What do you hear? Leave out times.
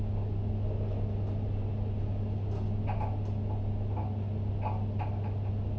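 Ship-to-shore container crane heard from the operator's cab: a steady low machinery hum.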